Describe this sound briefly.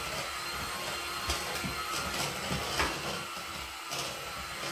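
Electric hand mixer running steadily, its beaters whirring through cookie dough in a bowl, with a few brief knocks.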